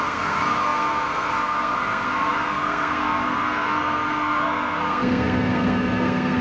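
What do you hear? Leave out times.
Steady machinery drone with several held hum tones over a noisy rush.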